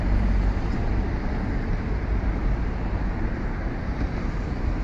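Wind rumbling steadily on the microphone over the faint running noise of a Hankai Tramway Mo 500-type tram approaching from far down the track.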